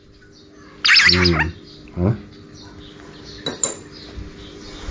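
A pet magpie gives a harsh begging squawk about a second in, gaping for food held out on chopsticks. A few sharp clicks follow near the four-second mark.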